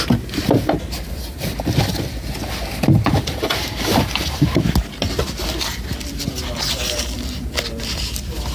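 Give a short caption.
Spools of hat-band ribbon being rummaged through and knocked together in a drawer.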